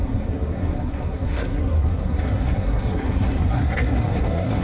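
Low steady rumble of wind and distant city traffic on a handheld camera's microphone while walking over stone paving, with a few light footstep knocks and a faint steady hum underneath.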